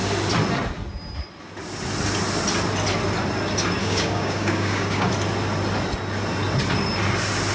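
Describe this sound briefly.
Automated film-cutting machine running.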